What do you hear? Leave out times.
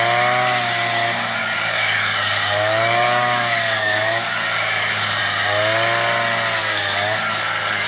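Small petrol engine of a backpack brush cutter, rigged as a rice cutter, running under load as it cuts rice stalks.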